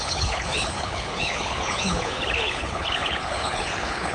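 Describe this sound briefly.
Countryside ambience: small birds singing.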